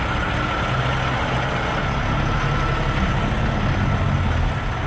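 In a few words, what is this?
truck engine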